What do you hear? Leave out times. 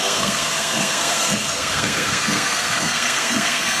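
Industrial steam tank engine working: a steady loud hiss of escaping steam with low exhaust chuffs as it moves.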